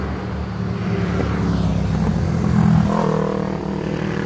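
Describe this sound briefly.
Motorcycles and a car passing on a winding road, engines accelerating through the bend.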